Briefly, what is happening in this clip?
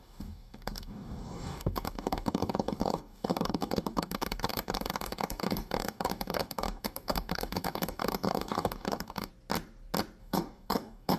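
Long fingernails scratching fast on a textured box.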